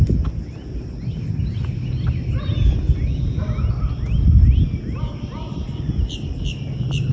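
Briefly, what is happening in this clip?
Outdoor ambience of birds chirping and giving short falling whistles over a steady low rumble.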